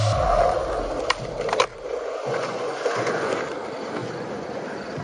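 Skateboard wheels rolling on concrete, with two sharp clacks of the board about a second in and just under one and a half seconds in.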